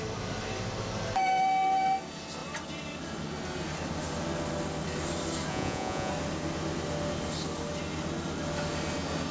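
Heavy site machinery running steadily with a low, even pulse, with a sudden change and a short high-pitched tone about a second in.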